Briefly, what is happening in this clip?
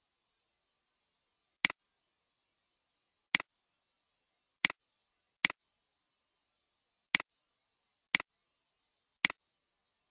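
Computer mouse clicking.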